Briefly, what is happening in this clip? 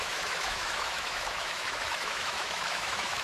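Steady rush of flowing water, even and unbroken throughout.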